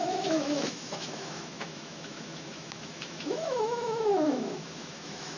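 A domestic cat giving low, drawn-out yowls, a defensive caterwaul at a feather duster held near it. One long wavering call ends about half a second in, and a second one starts about three and a half seconds in and falls in pitch at its end.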